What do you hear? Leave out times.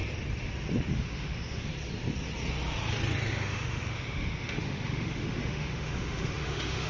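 Motor scooter and street traffic heard while riding: a steady engine and road rumble, with scooters and cars passing close by and wind buffeting the microphone in slow swells.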